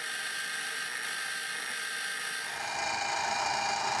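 Grizzly benchtop mini mill's spindle running with a steady high motor whine while a center drill cuts a starting hole in a mild steel part. About two-thirds of the way through the pitch changes and the sound grows a little louder.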